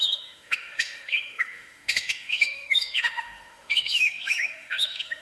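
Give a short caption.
Budgerigars chattering and warbling: a fast, continuous run of short chirps, squeaks and clicks in clusters with brief gaps.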